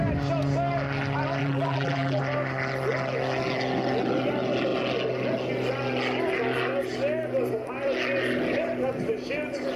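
Propeller engine of an MXS aerobatic plane running with a steady drone, over the rushing noise of a jet-powered school bus racing down the runway. Voices carry over it, and the sound fades out at the very end.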